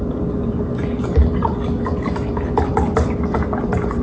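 Sprite poured from a plastic bottle into a plastic pitcher of punch: a faint pour with scattered small drips and ticks.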